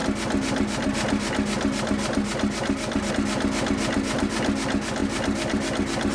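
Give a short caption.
1936 Storebro 40 hp single-cylinder hot bulb engine running, loud.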